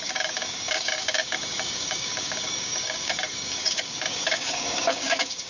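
A trowel scraping and tapping irregularly as wet concrete mix is worked over a board, over a steady hiss.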